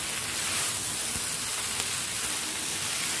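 Hakka noodles sizzling steadily in a hot pan on a high flame as they are tossed and mixed.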